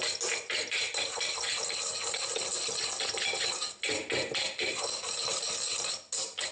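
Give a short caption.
A wire balloon whisk scraping and clinking rapidly against a stainless steel mixing bowl as flour, fat and sugar are worked into streusel crumbs.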